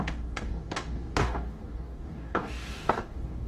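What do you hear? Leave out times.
Irregular sharp clicks and knocks from hand tools and plastic center-console trim being worked on.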